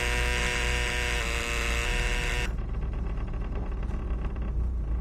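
A helm-panel warning buzzer sounds loudly for about two and a half seconds while the engines are being started, then cuts off. Under it, and on after it, the boat's diesel engines rumble steadily.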